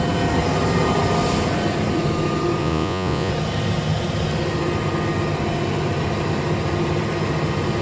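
Tractor engine running steadily under load while pulling an air seeding drill through a field, with a thin steady whine over the low hum, heard from the cab with the window open.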